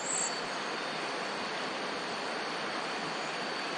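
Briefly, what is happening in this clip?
Steady rushing of river current around a drifting kayak, with a few brief clicks scattered through it.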